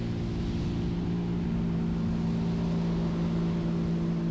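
Outboard motor pushing a small boat along at a steady cruising speed: an even, unchanging drone over the rush of water from the wake.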